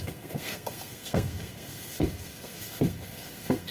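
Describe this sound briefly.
Dough being kneaded by hand on a flour-dusted cloth on the floor.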